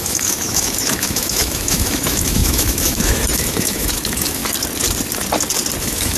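Footsteps walking on a tarmac path: a run of light, irregular steps.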